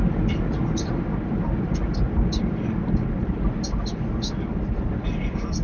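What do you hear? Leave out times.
Steady engine and road rumble inside a moving taxi's cabin, picked up by a dashcam microphone, with scattered small clicks throughout.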